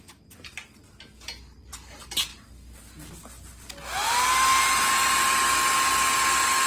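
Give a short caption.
A few light clicks and taps.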